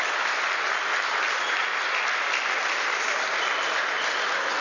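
Audience applauding, a steady, even clapping throughout.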